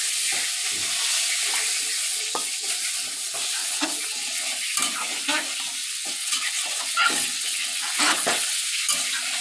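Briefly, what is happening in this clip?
Thin coconut-and-spice curry gravy sizzling in a metal kadai, freshly thinned with water, while a metal spatula stirs it, clicking and scraping against the pan at irregular moments.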